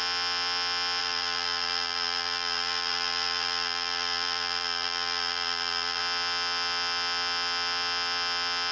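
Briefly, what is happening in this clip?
Electric hair clipper running steadily.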